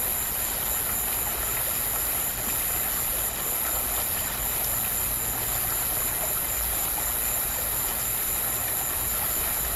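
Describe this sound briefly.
A steady, high-pitched hiss with a thin whistling tone inside it, over a faint low hum.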